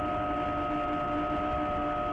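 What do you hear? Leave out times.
A drone's motors and propellers whining at a steady pitch as it climbs, loud on the drone's own onboard camera microphone.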